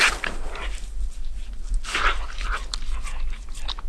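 A dog rooting about in deep snow with its head: three short crunching, breathy bursts, the first the loudest, with no barking.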